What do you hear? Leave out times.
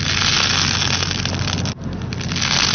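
Slime worked by hand in a run of short clips: squeezed, stretched and pressed, giving many small crackles, pops and sticky clicks.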